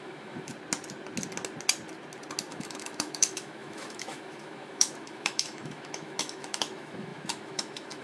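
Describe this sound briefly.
Small metal clicks and scrapes of a flat-blade tool picking at the soldered slip ring joints of an alternator rotor.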